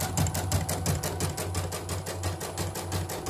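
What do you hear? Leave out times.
CNY portable embroidery machine stitching a design, its needle bar running in a fast, even rhythm of strokes.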